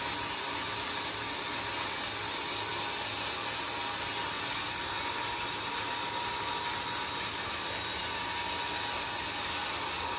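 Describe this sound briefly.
Homemade bandsaw sawmill running and sawing through a teak log, a steady mechanical noise of blade and motor.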